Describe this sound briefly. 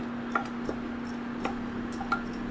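Wooden spatula knocking and scraping against a frying pan and a steel bowl as cooked greens are scooped across, about seven sharp knocks.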